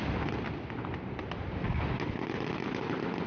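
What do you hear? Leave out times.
Aerial fireworks shells bursting one after another in quick succession, with dense crackling between the bangs.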